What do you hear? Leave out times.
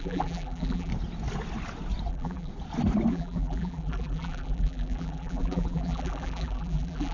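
Small waves lapping and slapping against rocks at the water's edge, in an uneven wash with sudden louder splashes.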